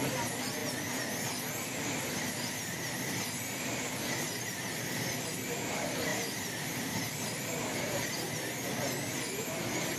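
Several wing-class slot cars racing on a multi-lane track, their small electric motors making a high-pitched whine. The whines keep gliding up and down in pitch as the cars accelerate down the straights and brake into the turns.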